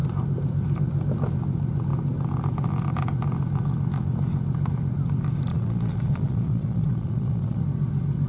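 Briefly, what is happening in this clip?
A steady low drone like a distant running engine.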